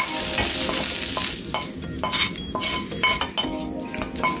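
Wooden spoon scraping and knocking against a stainless steel frying pan as sautéed vegetables are pushed out into a dish, the pan ringing briefly after each knock. A faint sizzle from the hot pan fades out about one and a half seconds in.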